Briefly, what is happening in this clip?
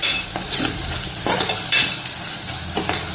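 A metal ladle stirring onions and ground spices frying in oil in an aluminium pressure cooker. A steady sizzle runs under several sharp scrapes and knocks of the ladle against the pot.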